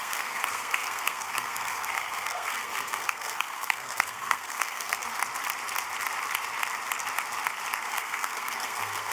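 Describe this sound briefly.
A large audience applauding steadily for about half a minute.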